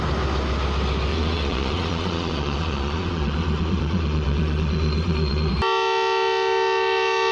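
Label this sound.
locomotive horn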